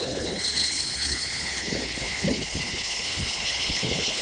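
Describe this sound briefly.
Cessna 208 Caravan floatplane's turboprop engine: a high turbine whine climbs steadily in pitch as the engine spools up, over uneven low rumbling.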